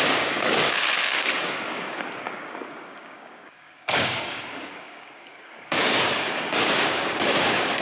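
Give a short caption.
Fox Fireworks Koto Festival 24-shot consumer fireworks cake firing.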